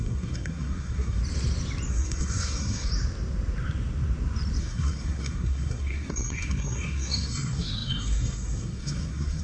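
Outdoor lake ambience: a steady low rumble, with a bird chirping several short high notes about six to eight seconds in.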